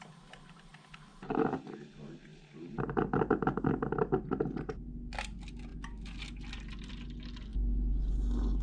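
Drip coffee maker brewing, gurgling and sputtering as hot water percolates up through it, loudest about three to five seconds in. A steady low hum comes in near the end.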